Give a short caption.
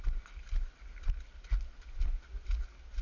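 Running footsteps on a muddy trail.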